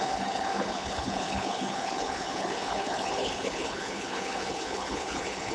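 Handheld hairdryer running steadily on a low setting: an even rush of air with a faint steady hum.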